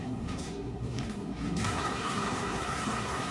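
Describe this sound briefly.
Kitchen faucet running into a stainless steel pot, filling it with water.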